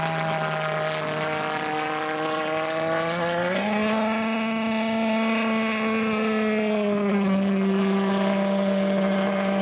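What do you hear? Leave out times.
Pulsejet engine of a World Models TameCat RC plane running, one loud, steady low note with strong overtones.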